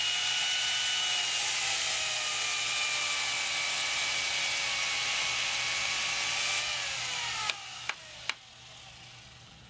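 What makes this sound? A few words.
electric drill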